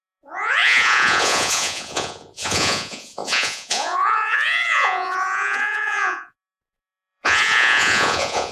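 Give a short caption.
A cat caterwauling. It starts with a faint, falling moan.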